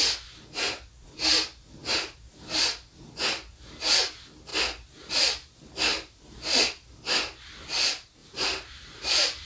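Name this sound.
breathing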